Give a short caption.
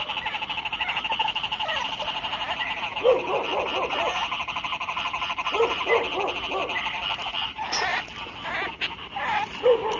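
Chorus of rice-paddy frogs calling after heavy rain: a dense high trilling that pulses rapidly.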